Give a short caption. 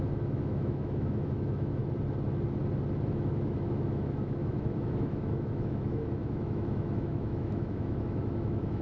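Inside the passenger cabin of a KiHa 261 series diesel express train running at speed: a steady, even drone of the diesel engines and running gear, with a few constant hum tones.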